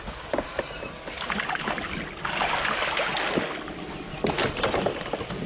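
A hooked bass splashing at the surface beside a fishing kayak as it is reeled in, with a few sharp knocks and clicks near the end.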